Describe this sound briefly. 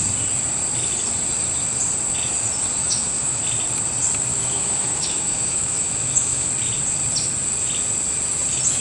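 Insect chorus trilling steadily at a high pitch, with scattered short chirps and a few light ticks over it.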